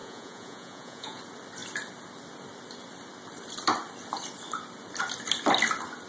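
Small splashes and drips in a thin layer of water in a bathtub as a cat paws at a goldfish. It is faint at first, then a run of short, sharp splashes starts about four seconds in and grows busier near the end.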